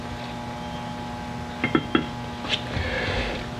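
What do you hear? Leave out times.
Scattered light metal clinks and knocks as hand tools and winch parts are picked up and set down on a workbench, over a steady low hum.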